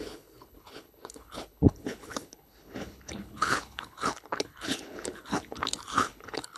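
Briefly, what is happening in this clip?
Close-up crunching and chewing of a chocolate-coated Oreo cookie (Cadbury Oreo Dipped): a few sharp crisp bites.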